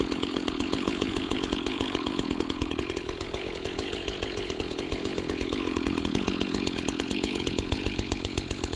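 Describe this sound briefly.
Chainsaw crosscutting a hardwood log at full throttle.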